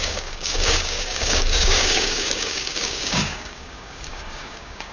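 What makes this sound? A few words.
packaging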